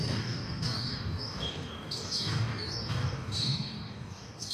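Basketball game play on a hardwood gym floor: sneakers squeak in quick, short chirps as players cut and stop, over the dull thuds of the ball being dribbled and feet landing.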